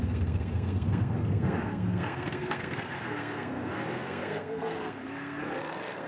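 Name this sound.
race car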